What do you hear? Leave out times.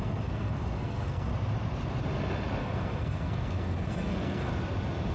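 Dense city traffic circling a cobblestone roundabout: car engines and tyres on the cobbles making a steady rumble.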